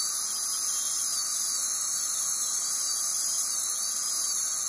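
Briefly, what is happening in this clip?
High-speed dental drill whining with a wavering pitch as it grinds down a molar for a crown, over the steady hiss of suction.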